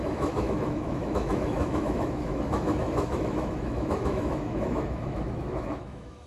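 JR West 283 series 'Ocean Arrow' Kuroshio limited express electric train running past the platform close by, with repeated wheel clacks over the rail joints. The noise cuts off about five and a half seconds in.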